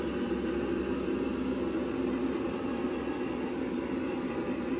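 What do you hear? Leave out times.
Handheld butane torch burning with a steady hiss as it is played over wet acrylic paint.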